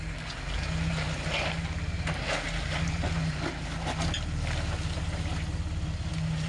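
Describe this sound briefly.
Jeep Wrangler TJ's 4.0-litre inline-six running steadily at low revs while crawling over rock and mud, with several knocks and crunches of tyres and underbody against rock.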